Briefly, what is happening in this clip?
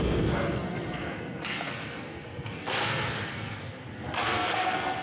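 Five hard knocks and thuds from roller hockey play, each ringing out in the echoing arena.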